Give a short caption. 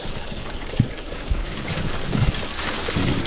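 Ambience of a horse-drawn carriage ride through woods.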